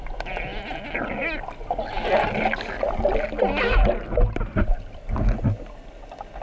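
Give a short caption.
Muffled underwater sound picked up through an action camera's waterproof housing.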